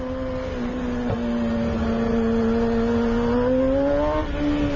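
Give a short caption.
Kawasaki ZX-6R inline-four motorcycle engine running at steady revs under way.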